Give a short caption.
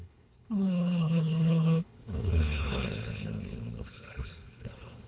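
Border collie–Australian shepherd mix snoring in deep sleep.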